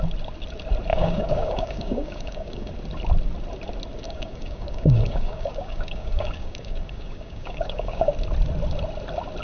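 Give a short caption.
Muffled underwater water movement picked up by a submerged camera.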